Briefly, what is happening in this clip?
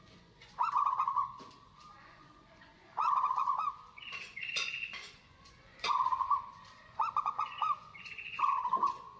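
Zebra dove (perkutut) singing: short phrases of rapid, rolling coos, repeated over and over with brief gaps between them.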